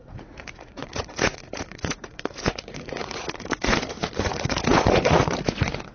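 Foil wrapper of a trading-card pack crinkling as hands work it open: a rapid, irregular run of crackles starting about half a second in and growing louder in the second half.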